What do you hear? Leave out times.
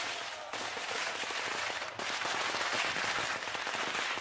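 A long string of Tết firecrackers going off in a continuous, dense rapid crackle, loud throughout with only brief dips.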